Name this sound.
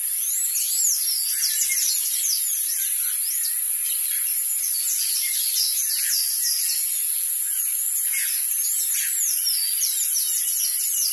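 birds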